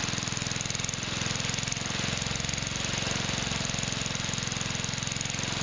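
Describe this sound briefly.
1966 Briggs & Stratton 3.5 hp single-cylinder four-stroke mower engine running.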